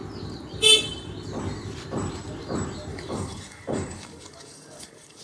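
Close-miked chewing of roti and scrambled egg, soft strokes about twice a second. A short, loud toot about a second in, the loudest sound.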